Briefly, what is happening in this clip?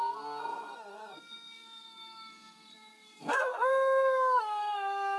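Corgi howling in long, wavering notes in answer to a siren. The first howl slowly falls in pitch.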